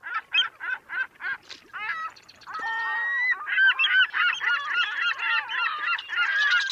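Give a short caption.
A flock of birds calling.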